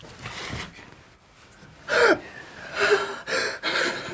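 A man sobbing and gasping in fear: a faint breath, then a cry with falling pitch about two seconds in, followed by choked, broken sobs.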